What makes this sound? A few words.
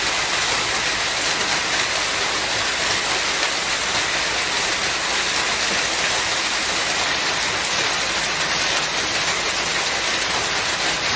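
rain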